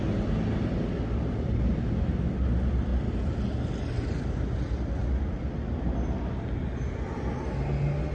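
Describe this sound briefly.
Street traffic noise: vehicle engines running and passing by, a steady low rumble that swells and fades as vehicles go past.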